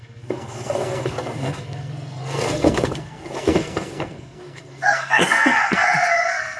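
A rooster crowing once: one long crow of about two seconds, starting about five seconds in, over a steady low hum.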